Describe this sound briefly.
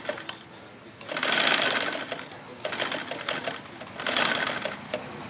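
Sewing machine stitching fabric in long runs, its speed rising and easing off.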